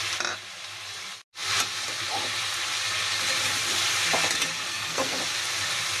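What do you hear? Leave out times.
Chopped capsicum, brinjal, potato and tomato sizzling in hot oil in a kadai, with a metal spatula stirring and knocking through them.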